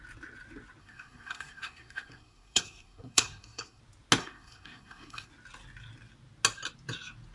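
Spoon stirring yeast in a small glass bowl, faint, with scattered light clicks and four sharper clinks of the spoon against the glass.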